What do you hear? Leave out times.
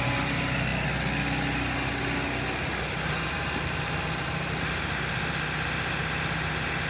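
2013 JCB JS145WT wheeled excavator's diesel engine running steadily as the machine moves about.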